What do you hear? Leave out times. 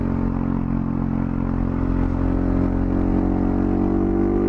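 KTM 690 SMC R single-cylinder engine breathing through an Arrow Thunder slip-on exhaust with its dB killer fitted, under way. The pitch rises and falls with the throttle, dropping suddenly several times at upshifts.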